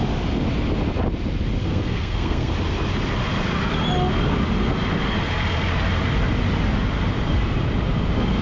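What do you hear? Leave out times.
Motorcycle engine running steadily while riding, its low hum shifting a little in pitch, over steady road and wind noise.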